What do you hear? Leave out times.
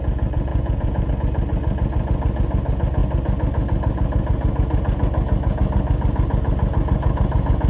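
Two-wheel walking tractor's single-cylinder diesel engine running with a steady, rapid chugging beat.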